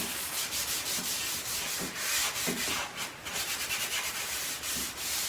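Cotton rag rubbing back and forth over a bare oak tabletop, wiping back wet white gel stain. The strokes are faint, with a brief pause a little past halfway.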